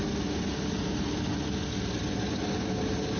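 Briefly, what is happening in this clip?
Lego Technic V16 engine model and gearbox driven by a small electric motor, whirring steadily with its plastic gears and pistons running.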